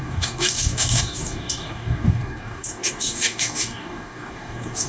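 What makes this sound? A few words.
hacksaw blade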